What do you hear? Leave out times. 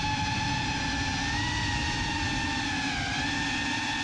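Cinewhoop FPV drone's brushless motors and propellers whining steadily, heard up close from the camera riding on the drone.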